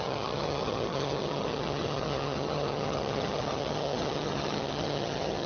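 Surf on a sandy beach: the steady rush of waves from the sea, with wind blowing on the microphone.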